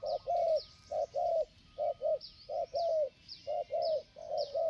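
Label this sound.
dove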